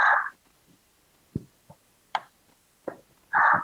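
Near quiet, broken by two short, faint breathy sounds, one just after the start and one near the end, with a few soft clicks between them.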